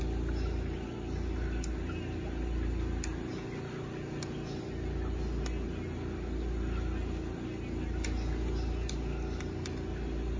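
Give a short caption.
Plastic Wacky Track links clicking as the chain is twisted and bent into shapes.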